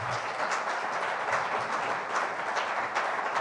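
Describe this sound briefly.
Audience applauding.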